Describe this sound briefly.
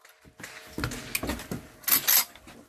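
Gunfire at steel targets.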